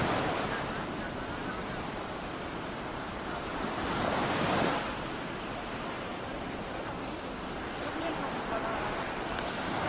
Av. Alacant, Cullera, Valencia, España - Anochecer en la Playa de Cullera
Anochecer en la playa de Cullera. Dando un paseito y nos paramos para grabar un ratito al lado de la orilla mientras el sol se ponía a nuestras espaldas.
Disfrutando cerca del sonido de mi mar :)